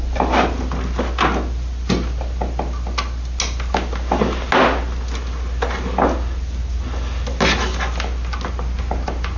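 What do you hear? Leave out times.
Ethernet cables being handled and their plugs pushed into a gigabit network switch: scattered plastic clicks, taps and knocks.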